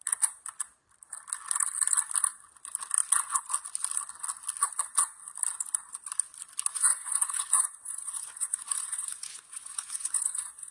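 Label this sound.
plastic wrapper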